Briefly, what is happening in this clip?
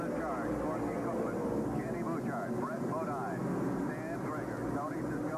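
A field of modified stock cars running together on the track, many engines droning and wavering in pitch at once, with crowd voices mixed in. It sounds muffled, with nothing in the highs.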